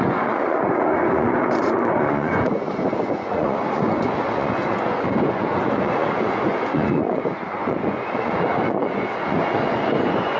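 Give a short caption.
Military fighter jet engines running: a rough, steady rushing noise that swells and dips, with a thin high whine held throughout.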